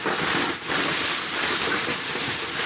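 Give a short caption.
A large clear plastic bag rustling and crinkling as it is handled, with many irregular sharp crackles.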